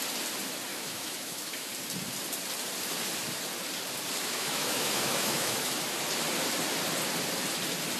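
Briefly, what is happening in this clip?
Heavy wind-driven rain pouring down in a violent storm.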